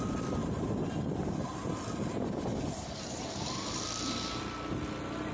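Road and wind noise from a moving vehicle, rougher in the first half, with a thin steady whine that drops away and then glides back up in pitch a little past halfway.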